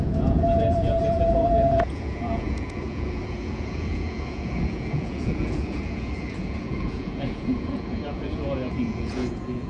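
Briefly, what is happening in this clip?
Tram running on its rails, heard from inside the passenger car.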